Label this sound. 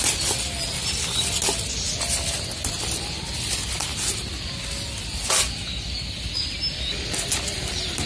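leaf picking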